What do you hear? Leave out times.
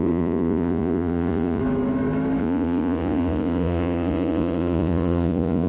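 Sportsman late model race car's V8 engine at racing speed, heard from inside the car.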